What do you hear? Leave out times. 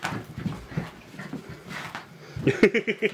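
A raccoon and a puppy play-fighting: scuffling, panting and grunting noises.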